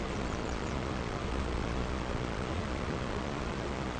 Sound effects > Natural elements and explosions
Dam recording - 250607 06h49 Albi Pont du 22 aout 1944
Subject : Recording the Dam in Albi from the big bridge "Pont du 22 aout 1944" Date YMD : 2025 06 07 (Saturday). Early morning. Time = 06h49 ish Location : Albi 81000 Tarn Occitanie France. Hardware : Tascam FR-AV2, Rode NT5 with WS8 windshield. Had a pouch with the recorder, cables up my sleeve and mic in hand. Weather : Grey sky. Little to no wind, comfy temperature. Processing : Trimmed in Audacity. Other edits like filter, denoise etc… In the sound’s metadata. Notes : An early morning sound exploration trip. I heard a traffic light button a few days earlier and wanted to record it at a calmer time.
Outdoor, hand-held, Mono, white-noise, Tascam, WS8, City, Occitanie, Early-morning, urbain, NT5, Wind-cover, France, 2025, morning, FR-AV2, Rode, dam, Albi, Saturday, water, Early, Tarn, noise, Single-mic-mono, 81000, handheld